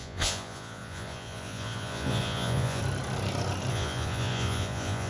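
Two Beyblade Burst tops spinning in a plastic stadium: two sharp clacks in the first half second, then a steady low whir of the spinning tops that grows a little louder about two seconds in.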